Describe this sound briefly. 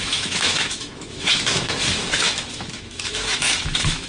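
Aluminium foil crinkling and crackling irregularly as it is crumpled and pressed around a person's head.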